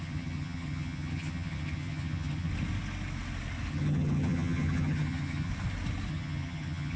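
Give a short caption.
Truxor amphibious reed cutter's engine running as its tracks paddle it through the canal water with a low, steady drone.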